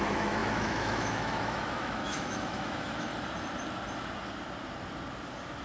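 A passing motor vehicle, loudest at the start with a low engine hum, fading away gradually.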